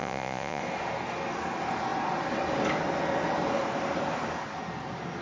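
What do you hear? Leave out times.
Steady whirring of custom 3D printers running: cooling fans and stepper motors.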